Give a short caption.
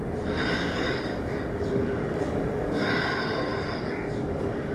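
A woman breathing slowly and audibly while holding a shoulder stand.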